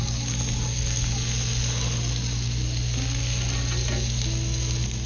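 Chicken thighs sizzling steadily on the hot cast-iron grates of a Weber Q2000 gas grill as they are turned over with tongs, searing over direct heat.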